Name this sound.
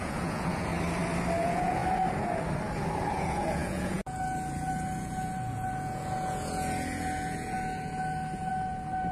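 crossing bell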